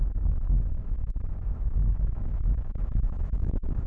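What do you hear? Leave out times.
Steady low rumble of engine and tyre noise inside a moving vehicle's cabin.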